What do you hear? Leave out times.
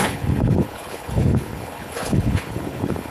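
Irregular handling noises on a workbench: scattered rustles, knocks and a few sharp clicks as things are moved about, over a steady low background hum.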